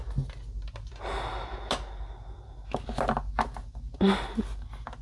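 Tarot cards handled on a tabletop: short rustles as cards slide through the hands. These are mixed with a series of sharp taps and clicks as the deck is gathered and tapped square, the loudest tap about four seconds in.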